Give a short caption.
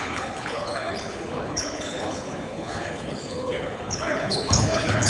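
Basketball dribbling on a hardwood gym floor, with the voices and shouts of players and spectators echoing in the gym. There are brief high sneaker squeaks a few times.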